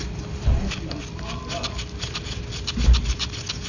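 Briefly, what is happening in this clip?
Bolts being spun out by hand from a Nissan 240SX power steering pump housing.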